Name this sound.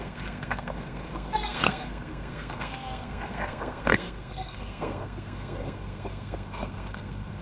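pig, goat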